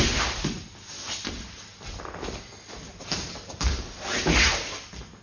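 Dull thuds of a knee and feet landing on a foam training mat as a fighter drops low into an ankle-pick takedown, with rustling of clothing; one burst just after the start, another cluster about three and a half to four and a half seconds in.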